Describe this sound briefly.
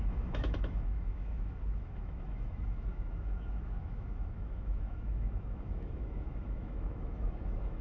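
Outdoor city ambience.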